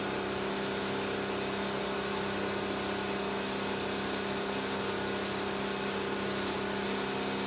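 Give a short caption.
Pressure washer spraying a high-pressure jet of water onto a soaked, soapy rug: a steady hiss of spray over the even hum of the washer's pump motor.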